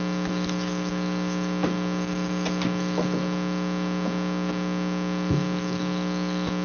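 Steady low electrical hum from the studio audio line, with a few faint small clicks and taps scattered through it.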